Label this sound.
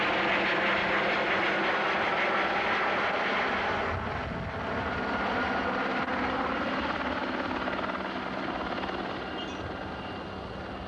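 helicopter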